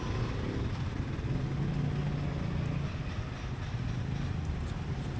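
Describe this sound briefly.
Street traffic: motor vehicles passing close by over a constant low rumble.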